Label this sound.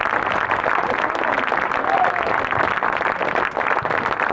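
crowd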